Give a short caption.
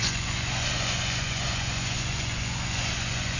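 Small Robin petrol engine running steadily, driving the pump of a pressure washer used as a weed sprayer. A steady high hiss runs over the engine.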